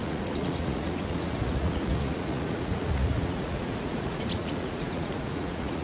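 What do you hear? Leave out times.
Pine siskins giving scattered faint, short high calls over a steady outdoor background hiss.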